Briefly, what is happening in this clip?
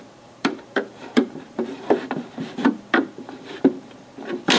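Flathead screwdriver prying the plastic bottom grill off a 5G home-internet gateway: plastic scraping and rubbing with a string of irregular sharp clicks as the snap clips work loose.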